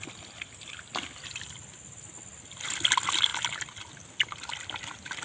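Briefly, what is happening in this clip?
Water sloshing, trickling and splashing in a tub, with scattered clicks and knocks.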